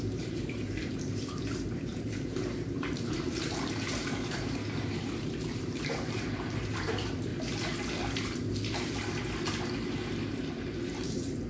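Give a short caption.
Tap water running steadily into a sink as a cat is washed under it, with splashing and small knocks from handling the wet cat.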